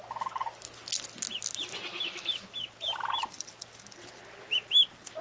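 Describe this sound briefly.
Turkeys gobbling in repeated rattling bursts, mixed with many thin, high peeps from newly hatched chicks and a few sharp clicks.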